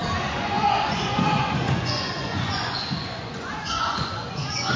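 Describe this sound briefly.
Basketball dribbling and thumping on a hardwood gym floor, with many voices calling and shouting in a large, echoing gym.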